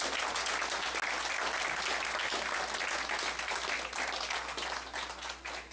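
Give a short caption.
Audience applauding.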